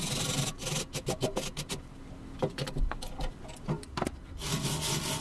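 A scatter of light metal clicks and taps from tools being handled. In the last second a wire brush starts scrubbing the freshly brazed hinge joint on the cast iron window frame.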